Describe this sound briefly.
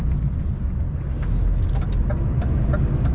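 Inside a truck cab on the move.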